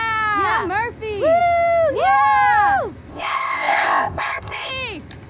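Two women's yelled call-outs, recorded in post as group (walla) lines for a crowd scene: a string of high, drawn-out cheering yells, each about half a second to a second long, with short breaks between them.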